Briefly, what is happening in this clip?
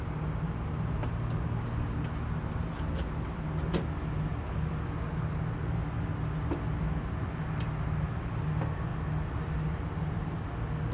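Steady low drone of running rooftop HVAC machinery, with a few sharp clicks and taps scattered through it as a circuit-board module, its plug-in terminal connectors and a sheet-metal panel are handled.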